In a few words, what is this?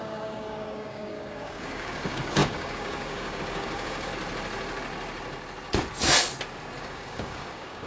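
fire engine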